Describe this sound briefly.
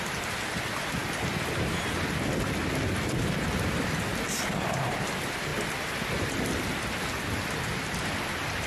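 Steady rain ambience, an even patter with soft low rumbles swelling now and then.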